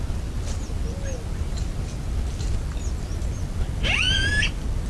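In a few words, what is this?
bird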